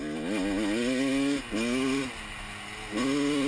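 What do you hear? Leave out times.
Dirt bike engine revving up and down as it is ridden, the pitch repeatedly climbing and falling with the throttle.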